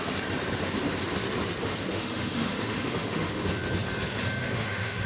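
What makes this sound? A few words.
freight train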